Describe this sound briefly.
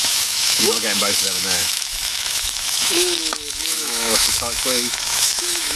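Steaks sizzling and frying in a hot cast-iron skillet over a campfire.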